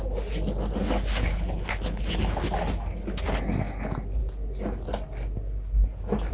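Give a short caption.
Pet rats gnawing and chewing food and rustling about in wood-shaving bedding: irregular small crunches and clicks.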